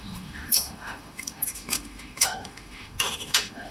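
Irregular sharp clicks and taps of a small precision screwdriver working a screw in the plastic housing of a DPVR E3 VR headset, about seven in four seconds.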